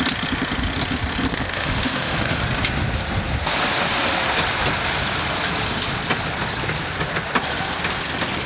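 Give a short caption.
Wind buffeting the microphone and sea water rushing past the hull of a sailing yacht under way in choppy seas, a steady low rumble and hiss.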